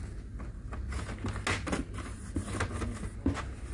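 Plastic snap clips of an HP 255 G3 laptop's top case popping loose as a plastic pry tool is worked along the seam: a few sharp clicks, the loudest about one and a half seconds in, over light scraping and handling.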